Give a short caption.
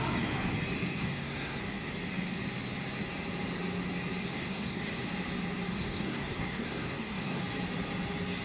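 Steady machinery noise of a large fabrication workshop: a continuous high hiss with several steady whining tones over it, dipping briefly a few times.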